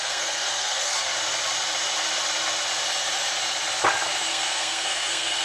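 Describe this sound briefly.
Sawmill band saw running and cutting lengthwise through timber: a loud, steady sawing noise.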